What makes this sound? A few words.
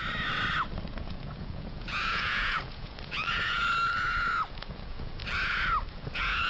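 woman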